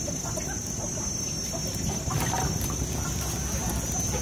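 Chickens clucking faintly, with one drawn-out hen call near the end, over a low steady background noise.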